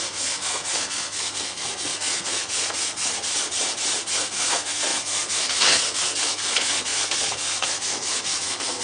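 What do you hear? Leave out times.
A rag rubbing wood stain onto a pine board, a steady stream of quick rubbing strokes.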